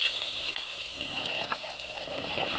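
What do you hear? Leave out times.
Underwater scuba breathing.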